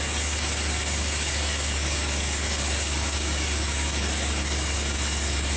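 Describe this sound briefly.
Large stationary band sawmill running while a big trembesi log is sawn, a steady low hum under a broad hiss.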